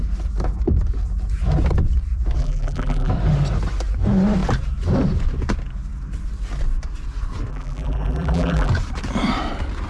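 Cargo strap with a metal buckle being handled and threaded: scattered knocks and clicks with some rustling, over a steady low hum.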